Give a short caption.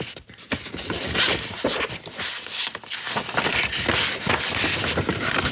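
Sheets of paper being handled, slid and folded on a table: irregular rustling and crinkling in bursts.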